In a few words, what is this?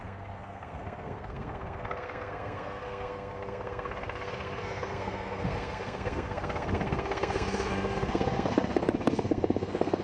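helicopter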